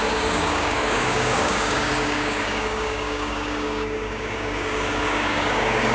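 BMW 635 CSi's straight-six running as the car drives past on a wet road, its engine sound mixed with the hiss of tyres on wet tarmac that swells and fades with each pass.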